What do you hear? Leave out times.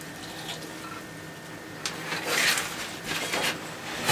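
Dumeril's monitor lizard eating, its jaws working the food with scattered wet clicks and crunches.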